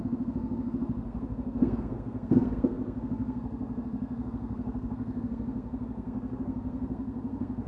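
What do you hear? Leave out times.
Yamaha XT660X single-cylinder four-stroke engine running steadily at low speed as the motorcycle rolls slowly along.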